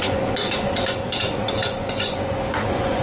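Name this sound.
cooking pot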